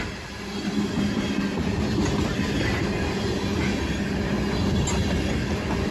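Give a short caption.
Tank cars of a freight train rolling past close by: a steady rumble of steel wheels on rail with a rhythmic clickety-clack over the rail joints and light wheel squeal at times.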